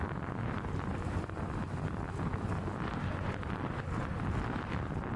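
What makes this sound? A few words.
wind noise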